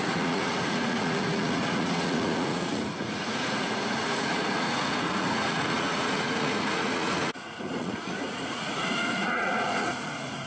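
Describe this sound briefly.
Four-wheel-drive off-road vehicle engines running through mud and snow, with wind noise on the microphone.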